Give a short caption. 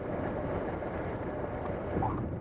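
Cessna 172's piston engine and propeller running, heard inside the cockpit along with rushing air and rolling noise as the plane travels down the runway after landing.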